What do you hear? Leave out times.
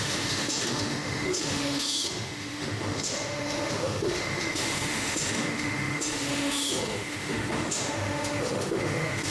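An automatic paper plate making machine running through its pressing cycle.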